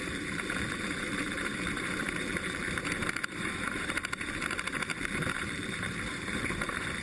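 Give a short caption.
Mountain bike riding down a dirt trail: a steady rush of tyres rolling over dirt and gravel, with constant small rattles and knocks from the bike.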